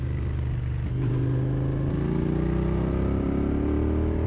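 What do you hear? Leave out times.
A motor vehicle's engine under way up a winding grade, its pitch rising and falling repeatedly with throttle and gear changes.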